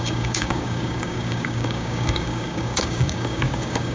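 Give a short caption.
Plastic snap clips of an Acer C720P Chromebook's screen bezel and touchscreen assembly popping loose as a hobby knife is pried along the seam: an irregular run of sharp plastic clicks, about five louder ones among faint ticks.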